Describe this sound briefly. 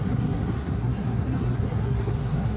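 LRT Line 2 train running between stations, heard inside the passenger car: a steady rumble of the wheels on the rails with a faint low hum.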